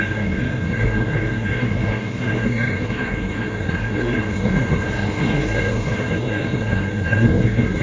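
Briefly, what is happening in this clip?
Freight train's container wagons rolling past close by: a steady rumble of wheels on rail with occasional knocks, and a constant high ringing tone over it.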